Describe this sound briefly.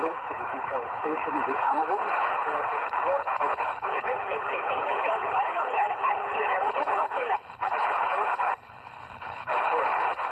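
A shortwave voice broadcast through the small speaker of an XHData D219 portable radio, the voice half-buried in hiss and distortion.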